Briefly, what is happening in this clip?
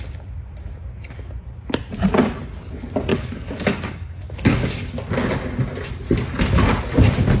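Cardboard boxes being handled and stuffed by hand into the chamber of a vertical baler: irregular thumps and rustling of cardboard.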